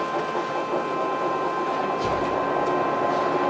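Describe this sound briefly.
Blanchard Model 20D rotary surface grinder running: the segmented wheel head grinds on the rotating magnetic chuck with a steady whine over a rough grinding rush.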